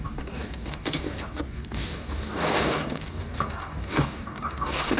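Plastic parts of an HP Laser 107-series printer being handled while its toner cartridge is worked at the open front: several sharp plastic clicks and knocks, and a short sliding scrape about two seconds in.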